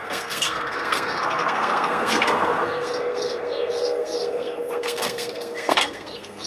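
A dog jumping at and hanging from a springpole, with scattered knocks and rattles from the pole rig. Under them a vehicle passes, swelling to its loudest about two seconds in and then fading, with a steady hum that stops near the end.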